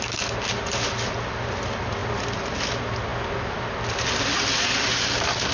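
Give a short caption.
Plastic packing straps being pressed flat along their fold and handled.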